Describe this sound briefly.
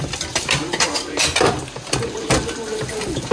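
Dishes and cutlery clinking and clattering as they are handled during hand washing at a sink.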